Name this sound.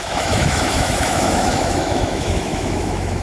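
sea waves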